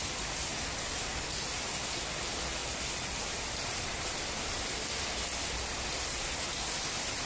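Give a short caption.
Stick (shielded metal arc) welding on steel plate: a steady, crackling sizzle from the burning electrode.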